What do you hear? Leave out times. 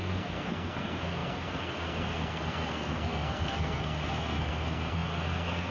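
Off-road vehicle engine running steadily under a rushing noise.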